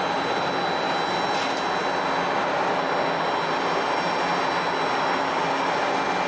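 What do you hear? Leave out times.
Jet airliner engines running steadily: an even, unchanging noise with thin, constant high-pitched tones over it.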